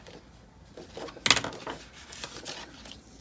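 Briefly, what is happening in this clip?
Paper and a disc-bound planner handled on a wooden table: light rustling and small clicks.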